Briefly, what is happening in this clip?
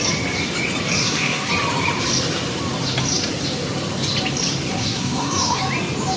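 Birds and insects calling.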